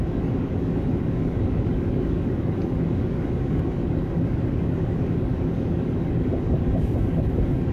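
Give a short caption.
Steady low road and engine rumble of a car cruising on a freeway, heard from inside the cabin.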